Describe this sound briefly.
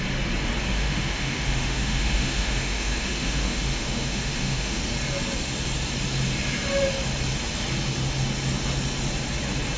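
Steady hiss of robotic paint-spray atomizers and paint-booth air in a car body paint shop, over a low steady hum.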